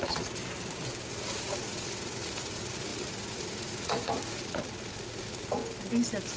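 Pancit noodles being stirred and tossed in a pot with a wooden spatula and a plastic spoon, over a low frying sizzle, with scattered knocks and scrapes of the utensils against the pot.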